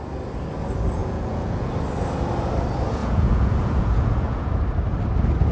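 2022 Toyota Tundra pickup truck driving along a road: a low rumble of engine and tyre noise that swells gradually louder.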